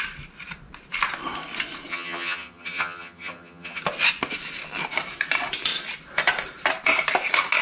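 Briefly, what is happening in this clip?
Irregular clicks, taps and rubbing as hands work a spark plug cap and cover into place around the ignition coils on a Yamaha Virago.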